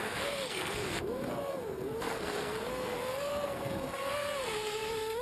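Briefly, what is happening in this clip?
Brushless motors and propellers of a 250-class FPV racing quadcopter picked up by its onboard camera: a whine whose pitch keeps dipping and rising with the throttle, over a steady rush of prop wash and wind.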